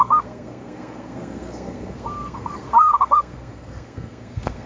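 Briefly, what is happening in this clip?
Zebra dove (perkutut) cooing in its trapping cage.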